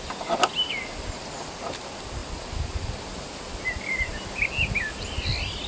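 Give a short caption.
Scattered light clicks and knocks of hands working on a mitre saw's metal parts, with small birds chirping in the background.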